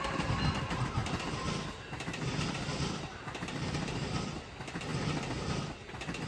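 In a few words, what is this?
train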